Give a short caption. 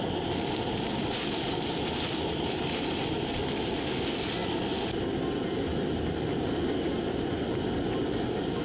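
Gas camp stove burner running steadily with a pot on the boil, and a few light clicks now and then.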